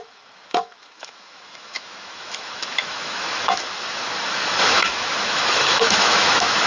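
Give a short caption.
Hatchet splitting a short round of wood on a log: repeated sharp wooden knocks, some single and some in quick runs of four or five. Behind them runs a steady background hiss that breaks off abruptly several times.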